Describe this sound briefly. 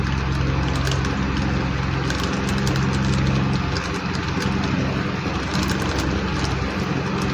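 Rapala XTP Husky 5000 spinning reel being cranked steadily by hand as monofilament line winds onto its spool: a faint low whir with scattered light ticks.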